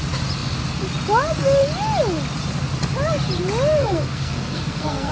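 A high, wordless voice calling in pitch glides that rise and fall: two calls of about a second each in the middle and a shorter one near the end, over a steady low hum.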